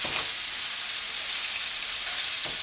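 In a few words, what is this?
frying steak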